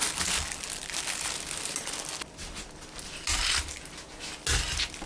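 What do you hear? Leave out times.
Crinkling and rustling of something being handled, with two sharp clicks late on.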